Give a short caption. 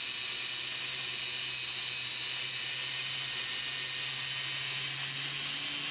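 Corded angle grinder with a thin cut-off disc running at speed and cutting through a metal support bar, throwing sparks.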